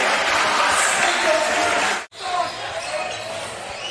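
Live indoor basketball game sound: crowd and court noise with a basketball bouncing. It cuts out abruptly for a moment a little past halfway, then carries on quieter.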